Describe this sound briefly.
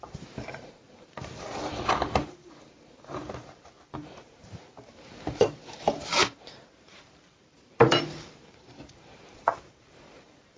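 Chopped chicory leaves being gathered by hand off a plastic cutting board and dropped into a jar: irregular rustling and scraping, with a few sharp knocks of kitchenware being handled.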